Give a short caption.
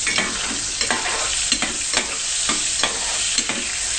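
Pork fat sizzling steadily as it renders in hot oil in a steel wok.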